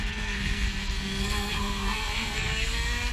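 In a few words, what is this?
kart engine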